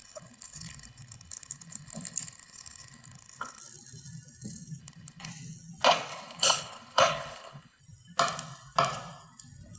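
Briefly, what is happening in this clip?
Pudding cubes sizzling faintly on a hot waffle iron's plates.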